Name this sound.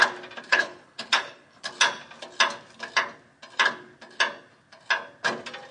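ratchet wrench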